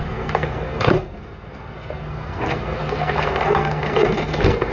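Plastic induction cooker housing being handled on a workbench: scattered clicks and knocks as the top panel is pressed into place. A sharp knock comes about a second in, and a cluster of knocks and rattles follows near the end as the cooker is turned over.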